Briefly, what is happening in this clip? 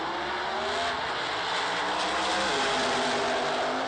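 Two no-prep drag race cars launch and run down the drag strip at full throttle.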